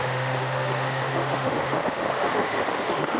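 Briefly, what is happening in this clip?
Speedboat under way: a steady engine hum under the rush of water and wind buffeting the microphone.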